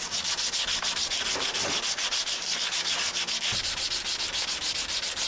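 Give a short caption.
Hand sanding of a knife's recycled-plastic handle with abrasive paper: rapid back-and-forth rubbing strokes.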